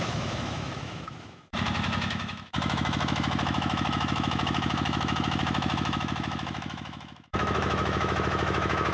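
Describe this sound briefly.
Tubewell pump's diesel engine running steadily, with water gushing from the outlet pipe into a concrete tank. The sound fades out and cuts back in several times.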